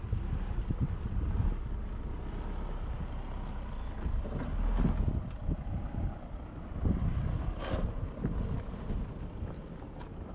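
Isuzu D-Max's 3.0-litre four-cylinder turbo-diesel pickup crawling over a rough off-road course: a low engine and drivetrain rumble with irregular knocks and bumps from the body and suspension, and some wind on the microphone.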